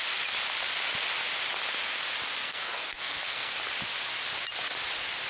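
Hail coming down steadily, a dense hiss of small hailstones pelting the ground, with two sharp clicks about two and a half and four and a half seconds in.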